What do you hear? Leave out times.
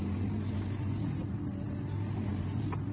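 XCMG crawler excavator's diesel engine running steadily under working load while the bucket digs, swings and dumps, with scattered clatter of crushed stone and soil striking the bucket and pile.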